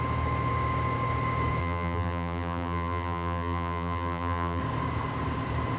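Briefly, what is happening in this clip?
Volvo B7TL double-decker bus heard from inside the cabin while under way.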